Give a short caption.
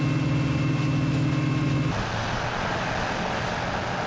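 OXBO 9630 sweet corn harvester's engine and picking machinery running steadily with a low, even hum.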